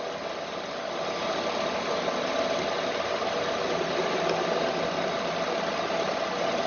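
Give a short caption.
Metal lathe running with a rod spinning in its chuck and pressed end-on against a stationary rod in a tailstock drill chuck: the friction-heating stage of a friction weld.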